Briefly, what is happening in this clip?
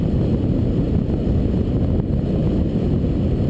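Car driving along a highway at road speed: a loud, steady low rumble of road and wind noise with the engine underneath.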